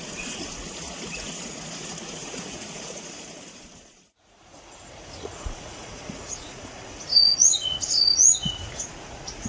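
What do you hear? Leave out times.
Steady wash of running river water, with faint bird chirps now and then.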